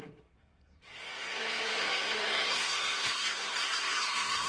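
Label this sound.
circular saw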